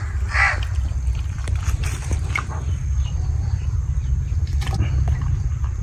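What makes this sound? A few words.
crow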